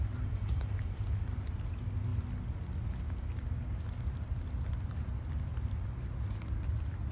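Footsteps crunching on a wet gravel trail, a scatter of small crackles, over a steady low rumble.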